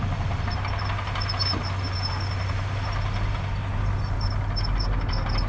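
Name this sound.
construction machinery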